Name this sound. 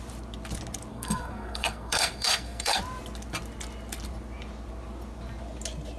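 skillet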